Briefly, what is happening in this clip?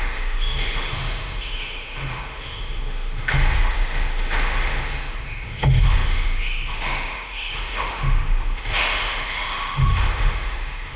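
Squash rally: a squash ball struck by rackets and cracking off the court walls, with shoes squeaking and feet thudding on the wooden court floor, in a hall with a noticeable echo.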